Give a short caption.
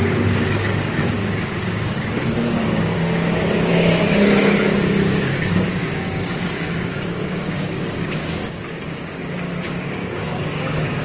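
A motor vehicle's engine running steadily.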